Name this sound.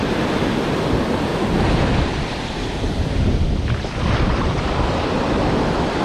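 ocean surf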